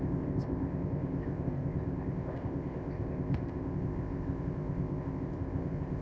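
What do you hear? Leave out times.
Steady cabin noise of an airliner in flight: an even roar of engines and rushing air over a low hum, unchanging throughout, with faint voices in the background.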